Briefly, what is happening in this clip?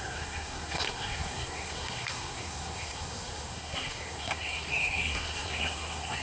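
Small birds chirping and twittering in short, high notes throughout, over a steady low hum.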